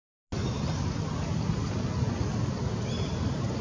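Steady outdoor background rumble and hiss, cut to dead silence for about half a second at the start. A faint high chirp comes about three seconds in.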